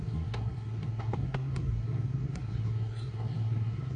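A few light, sharp metal clicks and taps of bolts being handled and started by hand into a plastic cover during reassembly, over a steady low hum.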